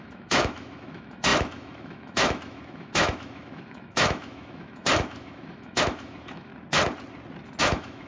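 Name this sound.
rifle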